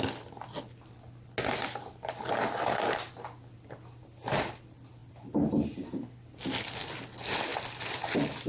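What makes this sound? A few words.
plastic packaging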